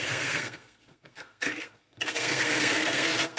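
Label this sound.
frost scraping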